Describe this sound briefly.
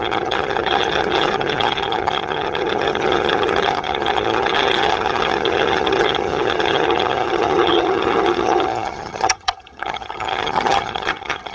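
Electric cargo bike riding along, its Shimano E6000 mid-drive motor humming steadily under the rattle of the bike's frame.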